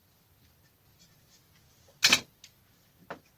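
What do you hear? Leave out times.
Light clicks and taps of a small plastic scale-model truck cab (WPL B-24 GAZ-66) being handled while clear window glazing is pressed in.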